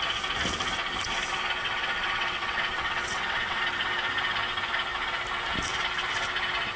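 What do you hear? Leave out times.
HO scale model switcher slowly shoving a cut of hopper cars over the layout's track, giving a steady light rattle of wheels on rail with a few sharp clicks.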